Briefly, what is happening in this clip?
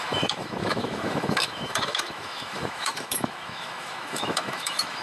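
Irregular sharp metal clicks and clinks as the drive belt is worked off the pulleys and the tensioner and belt-guide brackets of a John Deere LA100 mower deck, with rustling from the handling.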